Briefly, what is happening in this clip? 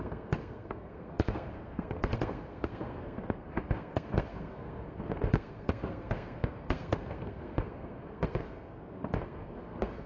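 Water starmine fireworks display going off in a dense, continuous barrage: many sharp bangs of bursting shells over a steady rumble.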